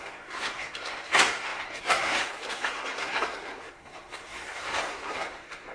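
Brown paper evidence bag rustling and crinkling in irregular bursts as a garment is pulled out of it, with a sharp crackle about one and a half seconds in.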